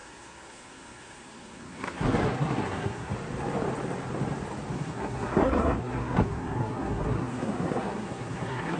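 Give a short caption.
Rain falling.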